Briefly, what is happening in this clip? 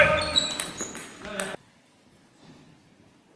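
Table tennis rallies: the celluloid-plastic ball clicks sharply off rubber-faced rackets and bounces on the table in quick strings of taps with short pauses between points.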